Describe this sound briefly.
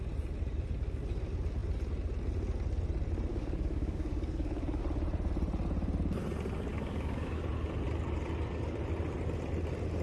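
Steady low rumble of a moving military vehicle's engine and road noise, heard from the vehicle as it drives along the road.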